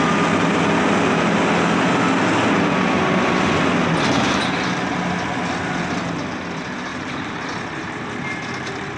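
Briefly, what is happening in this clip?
Dennis Dart single-decker bus heard from inside the saloon while on the move: its engine and drivetrain run steadily.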